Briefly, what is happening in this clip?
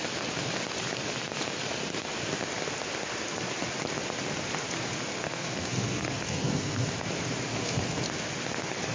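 Steady rain falling on a corrugated tin roof: a continuous hiss dotted with many sharp taps of single drops striking the metal.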